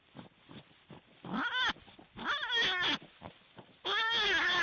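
A series of high, wavering animal calls: two shorter cries, then a longer, louder one near the end that falls in pitch.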